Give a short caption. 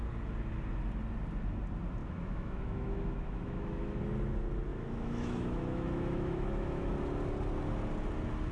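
Car engine under hard driving, its pitch climbing under acceleration and dropping again several times as it shifts and slows for bends, over steady road and wind rumble.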